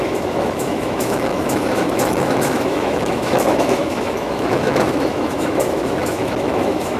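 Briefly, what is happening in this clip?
Argo Parahyangan passenger train running at speed, heard from inside the coach: a steady rumble of wheels on the rails, with scattered faint clicks.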